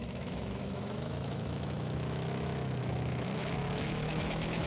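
Engine running hard to drive a large Kirovets tractor turbocharger, its pitch rising slowly as revs build and the turbo spools up. A rapid, even ticking joins in about three seconds in.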